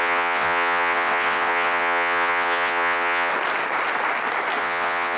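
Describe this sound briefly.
Audience applauding.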